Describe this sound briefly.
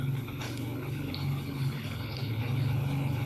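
Besan-battered stuffed green chillies sizzling in hot oil in a black iron pan, with scattered sharp pops and clicks.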